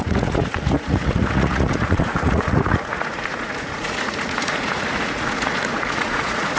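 Wind buffeting the microphone of a riding mountain bike. It cuts off abruptly about 3 seconds in, leaving a steady crackling hiss of bike tyres rolling over a loose, gravelly trail surface.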